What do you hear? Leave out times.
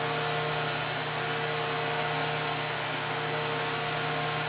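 Flowbee vacuum haircutter running steadily, cutting hair on a first pass. A vacuum motor draws air through the hose, with the hum of the clipper head.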